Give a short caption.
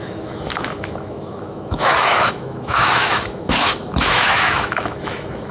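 Hands crumbling and stirring dry sand clumps in a plastic basin: gritty crunching and rustling with small clicks.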